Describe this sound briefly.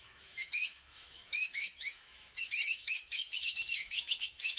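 Caged rosy-faced lovebirds chattering.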